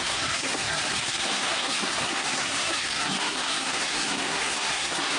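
Muddy water gushing and splashing as it is poured out of aluminium basins, in a steady, loud rush, while a puddle is bailed by hand.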